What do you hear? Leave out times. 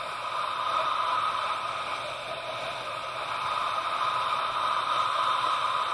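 Continuous hissing scrape of a descent on groomed snow, the rider's edges carving over the packed surface.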